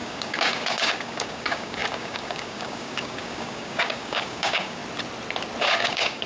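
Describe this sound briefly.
Triamese twisty puzzle, three joined plastic cubes, being turned by hand: its layers click and clack in irregular bursts.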